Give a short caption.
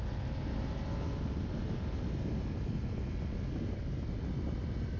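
Ducati Diavel's V-twin engine running steadily at cruising speed, its pitch drifting slightly up and down, under heavy wind rumble on the handlebar-mounted camera.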